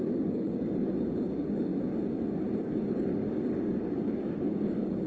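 Steady low rumbling drone of noise, even in level, with no distinct hits or tones in it.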